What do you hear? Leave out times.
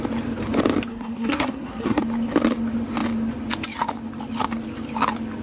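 Ice cubes being crunched between the teeth close to the microphone: a long, irregular run of cracks and crackles, with a steady low hum underneath.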